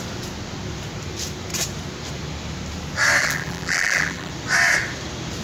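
A crow cawing three times in quick succession, about three-quarters of a second apart, each caw about half a second long; the crow is calling for food.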